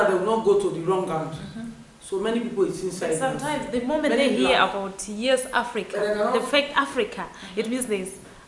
VHS, Hamm, Germany - I want to do something....
Khanyie picks up... raises question... how can we come together and support each other...
5 July 2014, ~13:00